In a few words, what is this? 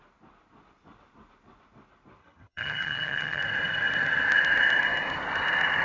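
model train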